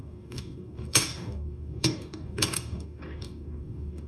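A few light metallic clicks and taps, the sharpest about a second in, as a sheet-metal plate of a cable tie gun's mechanism is set down on top of another plate in the red plastic housing.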